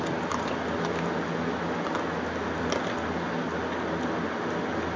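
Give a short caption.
A dog chewing dry kibble from a metal bowl: scattered soft crunches and clicks.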